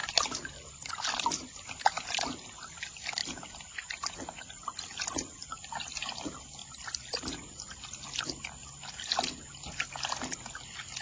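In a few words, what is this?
water sloshing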